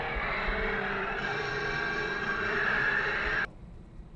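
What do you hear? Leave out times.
Television soundtrack playing.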